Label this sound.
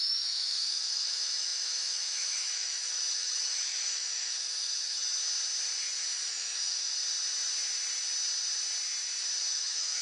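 angle grinder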